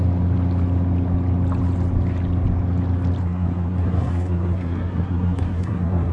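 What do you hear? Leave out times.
A motorboat's outboard engine running steadily as the boat passes.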